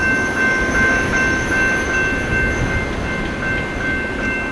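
BNSF freight train rolling past with a steady rumble of wheels on rail and several thin, high-pitched squealing tones held over it.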